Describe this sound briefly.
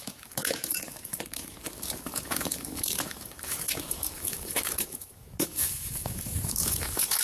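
Hard-shell helmets being kicked and trampled on stone paving: irregular clattering knocks and scrapes as they hit and skid across the stones, with scuffing footsteps between.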